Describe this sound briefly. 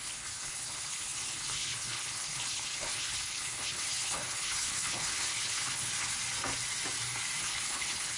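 Sliced onions and tomatoes sizzling as they fry in a non-stick pan on a gas burner, with a steady hiss. A slotted wooden spatula stirs them.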